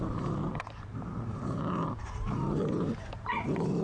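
Doberman puppy growling in several short, rough bursts while tugging on a toy, with one sharp click about a second in.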